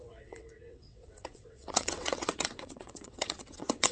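Thin plastic bag crinkling and rustling as it is handled, a quick run of crackles starting about halfway through, after a faint voice in the first half.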